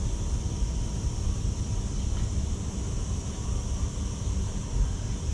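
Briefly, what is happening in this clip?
Steady low rumbling noise, with a few short distant calls over it.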